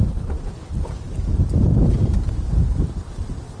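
Wind buffeting the microphone: a low, uneven rumble that swells and fades, loudest around two seconds in.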